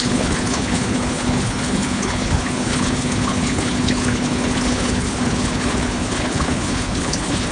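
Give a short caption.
Water trickling down a stacked-stone water-wall fountain, a steady running-water sound with a steady low hum underneath.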